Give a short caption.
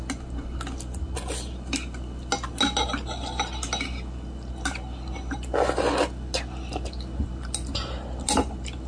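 Metal chopsticks clicking and scraping against a ceramic bowl as a child eats noodles, in scattered light clinks.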